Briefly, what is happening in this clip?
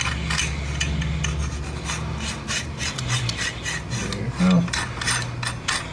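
Metal lightsaber hilt parts being twisted together by hand: faint scraping of the screw threads and fingers on the metal, with many small clicks.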